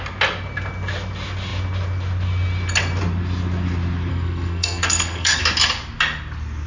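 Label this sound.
wrench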